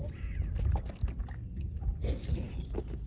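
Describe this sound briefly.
Outdoor ambience at a pond.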